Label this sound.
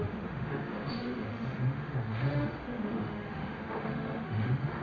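room murmur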